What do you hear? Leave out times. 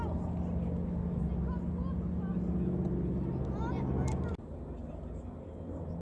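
Engine of a single-engine propeller warbird running steadily at low power as the plane rolls on grass.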